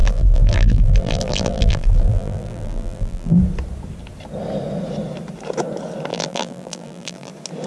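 Plastic exploding-target containers handled while the aluminum-powder catalyst is poured into the ammonium nitrate: scattered clicks and scrapes of plastic. A low rumble under them fades out about four seconds in.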